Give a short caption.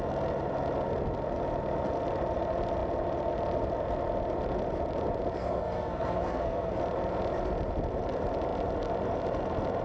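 Onboard sound of a vehicle driving on a paved road: a steady engine hum under wind and road noise.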